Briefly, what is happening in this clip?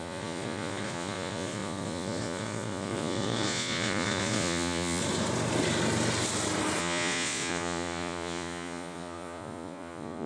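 Two GE diesel-electric freight locomotives, an ES44AC and an AC4400CW, running past close by on a curve.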